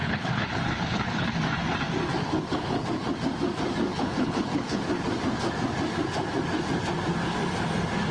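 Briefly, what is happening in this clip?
BR 38 steam locomotive and its train of passenger coaches running past close by, with the coaches' wheels rattling over the track.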